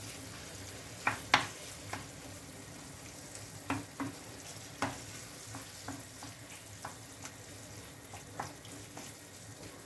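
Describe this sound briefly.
Wooden spoon stirring a frying pan of tomatoes, peppers and aubergine cooking on low heat, with a gentle sizzle and irregular knocks and scrapes of the spoon against the pan over a steady low hum.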